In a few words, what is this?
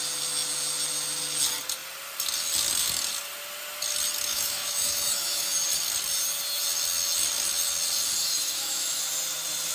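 angle grinder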